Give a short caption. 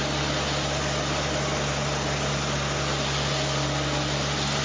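Compact street sweeper running close by: a loud, steady engine and fan drone with a low hum and noisy rush.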